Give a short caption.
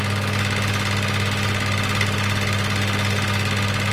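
Cine film projector running with a steady, unchanging low hum.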